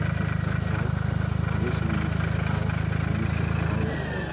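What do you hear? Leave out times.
Valtra tractor's diesel engine running steadily while it pulls a two-disc plough through the soil.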